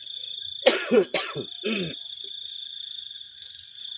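A person coughing: three harsh coughs in quick succession about half a second in, then a weaker, shorter one. A steady high insect drone runs underneath, and there is a single sharp click near the end.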